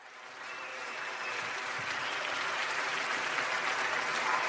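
Concert audience applauding, fading in over the first second and then holding steady.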